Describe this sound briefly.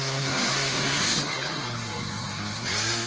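Monster truck engines revving hard, the pitch rising and falling with the throttle, in several short stretches with brief drops in level between them.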